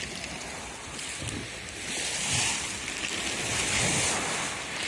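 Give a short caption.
Small waves on a calm sea washing in on the shore.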